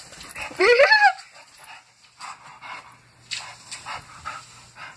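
Bulldog gives one short whine that rises in pitch about a second in, then pants and snuffles in short noisy bursts.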